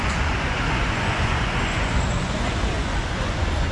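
Busy street ambience: a steady mix of indistinct crowd voices and traffic rumble, with no single sound standing out.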